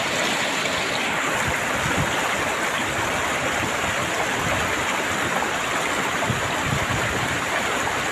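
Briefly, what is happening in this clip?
Shallow stream water rushing over rocks in a steady, even flow, with continuous splashing and gurgling.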